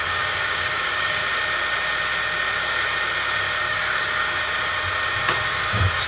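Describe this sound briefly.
Small electric motor on a power supply spinning a 3D-printed spur gear on its shaft.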